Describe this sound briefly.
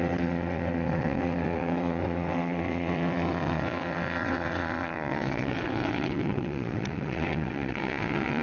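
Racing powerboat's engine running hard at speed, its note dipping and climbing again several times.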